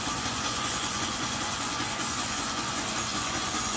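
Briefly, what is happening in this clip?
Band saw cutting a coconut-wood board, a steady loud hissing whine of blade and wood.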